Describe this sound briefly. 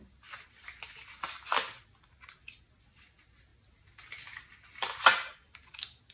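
Tarot cards being drawn from the deck and laid down on a cloth surface: faint slides, flicks and taps of card stock in several short clusters with quiet gaps between.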